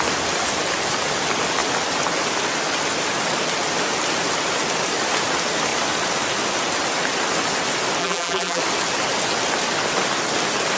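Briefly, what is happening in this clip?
Heavy rain falling steadily on a concrete ledge and wet leaves, a dense, even hiss of drops.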